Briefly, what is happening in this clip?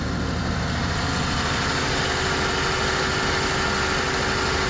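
Large diesel generator set with a Dawson-Keith alternator running steadily at constant speed, with a steady hum over the engine's rumble.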